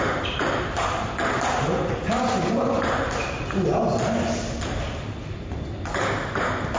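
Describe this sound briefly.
Table tennis ball being hit back and forth in rallies: a run of quick, sharp clicks from paddle strikes and bounces on the table, with short pauses between points.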